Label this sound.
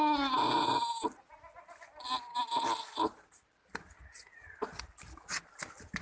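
goat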